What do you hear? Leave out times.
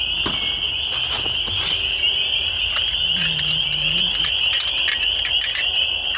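Dense chorus of frogs calling from the pond: a steady, high-pitched wall of calls without a break. Over it come scattered sharp clicks and rattles as a folding bow saw is handled and folded shut.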